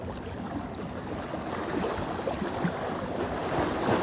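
Steady wind buffeting the microphone over open water, with water lapping.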